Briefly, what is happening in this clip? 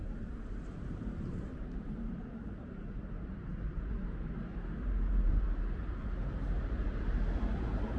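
Road traffic on a city street.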